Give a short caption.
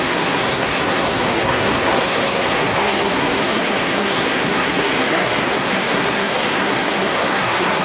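Freight cars of a mixed freight train (covered hoppers, lumber-loaded flatcars, tank cars) rolling past close by: the steady, loud noise of steel wheels running on the rails, without pause.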